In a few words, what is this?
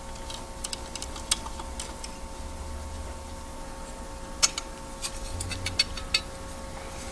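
screwdriver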